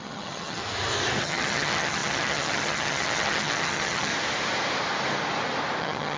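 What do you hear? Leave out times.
Series E5 Shinkansen train running through the station without stopping.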